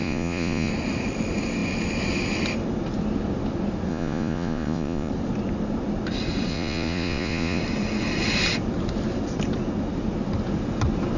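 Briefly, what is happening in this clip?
Freight train on the track.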